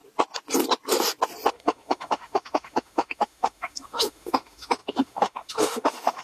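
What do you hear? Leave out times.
Close-miked eating: wet mouth noises as strands of enoki mushroom are slurped and saucy rice cakes are chewed, a rapid run of smacks and clicks with a few longer, louder slurps.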